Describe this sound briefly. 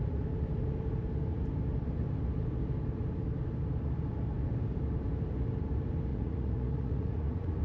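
A vehicle driving at a steady speed: a constant low road rumble with a faint steady hum, no revving or changes in pace.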